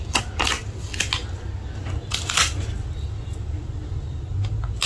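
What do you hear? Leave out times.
Vinyl stickers being peeled from their backing paper and pressed by hand onto a MacBook Air's aluminium lid: irregular crackles, ticks and small taps, over a steady low hum.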